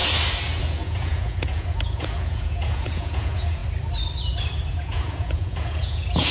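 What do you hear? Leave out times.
A macaque biting and sucking at a ripe mango, in short bursts.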